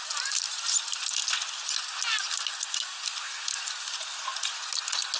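Eurasian bullfinches husking seeds: irregular sharp clicks and cracks of beaks on seed hulls, several a second, with a quick cluster near the end.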